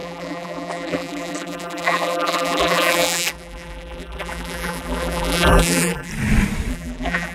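A rushing noise with a low steady hum builds and cuts off suddenly about three and a half seconds in. Then a downhill mountain bike passes close by on a dirt trail, its tyres scrubbing through loose dirt, loudest a couple of seconds later.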